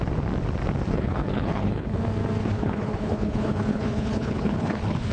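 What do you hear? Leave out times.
Camera drone's rotors humming, with wind rumbling on the microphone.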